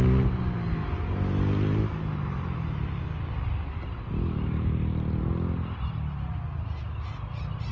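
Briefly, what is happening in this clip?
F3A precision aerobatic RC model airplane's motor and propeller droning.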